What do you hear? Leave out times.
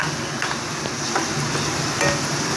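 Strands of gram-flour sev frying in hot oil with a steady sizzle.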